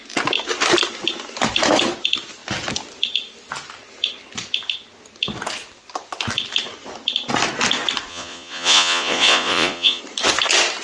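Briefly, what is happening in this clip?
Radiation Alert Inspector Geiger counter chirping at a rising rate.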